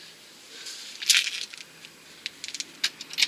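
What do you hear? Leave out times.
Tool handling at the crankshaft pulley bolt: a socket and long extension bar being fitted and worked, giving irregular small metallic clicks and taps.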